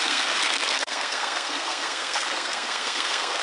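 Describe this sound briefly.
Shallow stream running over rocks, a steady rushing.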